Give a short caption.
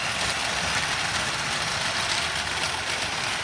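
Tri-ang OO gauge Princess-class model locomotives running with rakes of old Tri-ang coaches: a steady rattling whir of the motors and the coaches clattering along the track. The noise comes from the coaches still running on their original Tri-ang wheels.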